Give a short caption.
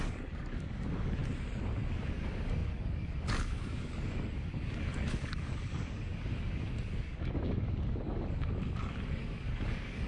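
Wind buffeting the microphone of a mountain bike rider at speed, a steady low rush, with a handful of sharp knocks scattered through it.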